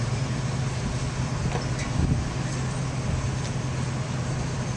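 Old farm tractor engines running steadily at low speed, a constant low engine hum.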